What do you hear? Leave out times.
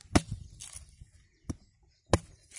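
Machete chopping into the husk of a green tender coconut: several sharp chops at uneven intervals.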